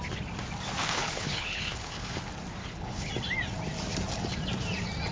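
Forest ambience: birds chirping and calling, with soft rustling of leaves and undergrowth. There is a short rising-and-falling chirp about three and a half seconds in.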